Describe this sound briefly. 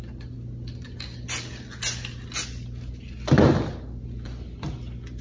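Aerosol spray paint cans being handled: several sharp knocks as cans are set down on the table, runs of quick metallic rattling from cans being shaken, and short hisses of paint spraying.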